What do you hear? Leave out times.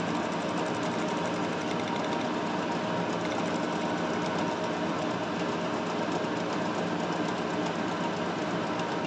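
Metal lathe running steadily while turning a small fibre part.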